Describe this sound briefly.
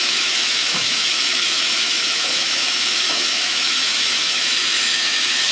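Sliding-table panel saw running with its dust extraction on: a steady loud rush of air over a low machine hum, with one sharp knock late on.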